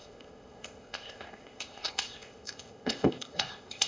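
Plastic forks tapping and scraping against plates while eating, in scattered short clicks, with a louder cluster about three seconds in.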